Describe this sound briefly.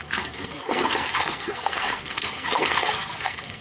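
Water splashing and streaming off a bamboo-framed square lift net as it is hauled up out of shallow pond water.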